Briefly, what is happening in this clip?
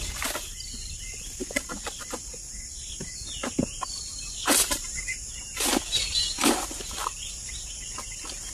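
Irregular knocks and scrapes of an egrek, a long-pole harvesting sickle, cutting at oil palm fronds and fruit bunches.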